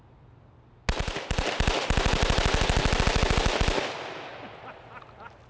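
Rapid fire from a BCM AR-15-pattern rifle with a Fostech Echo binary trigger, which fires on both the pull and the release: a few shots about a second in, then a fast, even string of about ten shots a second that stops about four seconds in, its echo fading after.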